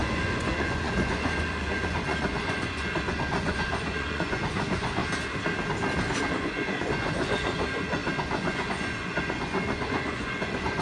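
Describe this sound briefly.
Long-distance passenger train passing over a level crossing.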